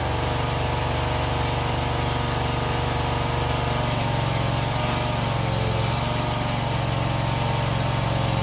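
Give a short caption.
Predator V-twin engine on a lift running steadily at idle.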